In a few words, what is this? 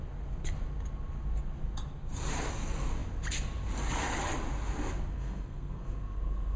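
radar cart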